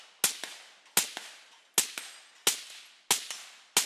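Suppressed AR-15 rifle with a Dead Air Sandman S silencer firing a steady string of six shots, about one every 0.7 seconds. Each shot is a sharp crack followed by a fainter second report.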